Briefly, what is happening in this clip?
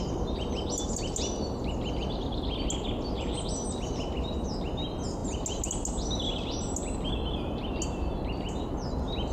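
Many birds chirping and calling at once, short rapid overlapping chirps, over a steady low rushing noise. A few sharp clicks stand out.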